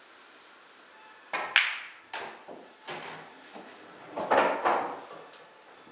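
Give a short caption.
Pool shot.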